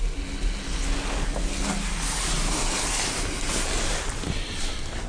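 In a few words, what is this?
dog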